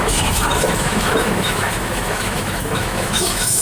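People eating rice from bowls with chopsticks: chewing and slurping mouth sounds with light clicks of chopsticks against the bowls.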